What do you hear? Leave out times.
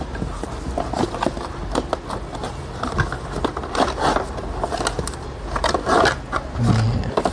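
Cardboard product box being opened and its packaging handled: irregular scraping, rustling and small clicks of cardboard and plastic.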